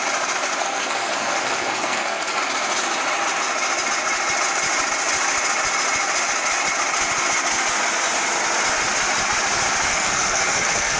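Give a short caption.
Forage chopper driven by a small single-cylinder four-stroke petrol engine (Shark SE168, 5.5 HP), running steadily at speed.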